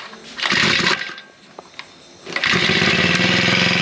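Balwaan four-stroke brush cutter engine being pull-started by its recoil cord: a pull about a second in, then the engine catches about two and a half seconds in and runs steadily.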